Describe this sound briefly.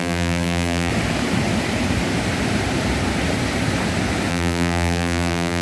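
Steady rushing of a shallow forest stream running beside the trail.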